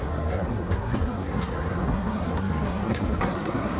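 Steady wind rush and tyre rumble from riding an e-bike along a road, with a few faint clicks.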